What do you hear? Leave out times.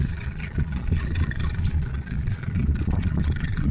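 Small fishing boat's outboard engine running steadily while underway, under gusty wind rumbling on the microphone.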